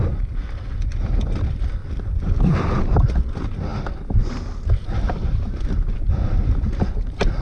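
Mountain bike descending a rocky trail at speed: wind buffeting the microphone over the rumble of tyres on dirt and rock, with rattles and knocks from the bike, sharp ones about three seconds in and again near the end.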